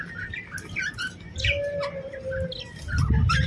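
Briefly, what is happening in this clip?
Caged budgerigars chirping and chattering in short, scattered calls.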